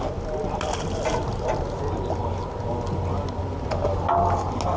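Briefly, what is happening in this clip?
Fishing boat's engine running with a steady low hum, under the chatter of people aboard.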